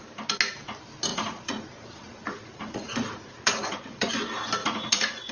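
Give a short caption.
Metal spoon stirring chicken and masala in a metal kadai, scraping and knocking against the pan in irregular strokes, with the masala sizzling faintly underneath.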